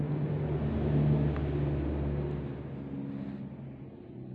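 Motor vehicle engine running. It grows louder over the first second or so and fades after about two seconds, like a vehicle passing by.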